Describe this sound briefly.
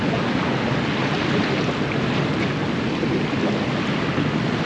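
Steady wind buffeting the microphone over choppy water slapping against a small boat's hull.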